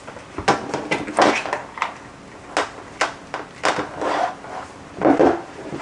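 Hands handling a laptop's power adapter and its cord: a string of small plastic clicks, knocks and cable rustles. The loudest knock comes about five seconds in, as the adapter brick is set down on the desk.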